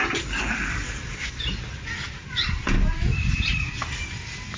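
Newly fitted electric tailgate release switch under the rear emblem of a Kia Picanto clicking as it is pressed, then a single loud thump about three seconds in.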